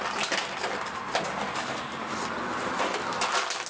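A plastic water bottle crackling and crinkling as a German shepherd mouths and paws at it, the bottle scraping against wooden deck boards. The crackles come in irregular runs, with the densest burst a little before the end.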